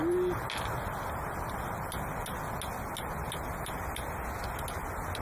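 Heritage Rough Rider single-action revolver with a .22 WMR cylinder being worked by hand: a sharp click under a second in, then an even run of seven clicks, about three a second, as the cylinder is turned chamber by chamber. A brief low tone comes just before the first click.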